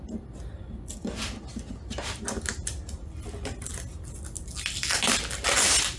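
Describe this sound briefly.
Strips of blue protective tape being peeled off a printer's plastic casing: short rips and crinkles.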